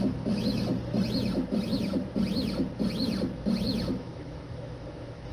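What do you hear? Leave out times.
X-Carve CNC router's stepper motors jogging the gantry in short moves.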